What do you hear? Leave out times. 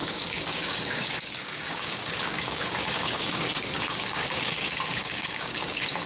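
Hot homemade apple cider and mashed apple pulp poured from a slow cooker crock into a cheesecloth-lined strainer.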